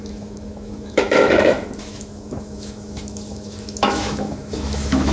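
Semolina frying in hot desi ghee in an aluminium pot, a soft sizzle, as a wooden spatula comes in to stir and scrape it: the start of roasting the semolina. A louder clatter about a second in and another about three and a half seconds in, and the stirring grows louder near the end.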